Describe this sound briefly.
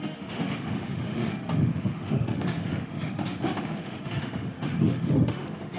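A freight rake of bogie oil tank wagons rolling past on the rails, a low rumble broken by repeated clacks as the wheels cross the rail joints.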